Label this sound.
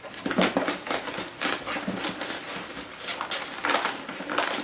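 plastic bag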